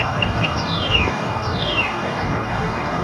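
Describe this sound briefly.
Northern cardinal singing, faint: four slurred whistles each dropping steeply in pitch, with runs of short quick chirps between them.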